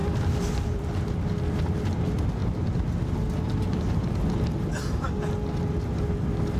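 Cabin noise of a British Airways Airbus A319 rolling along the runway after touchdown: a loud, steady rumble of engines and wheels with a steady hum.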